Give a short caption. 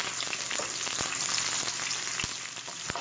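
Sliced onions and garlic sizzling in hot oil in a nonstick frying pan as they are stirred with a wooden spoon.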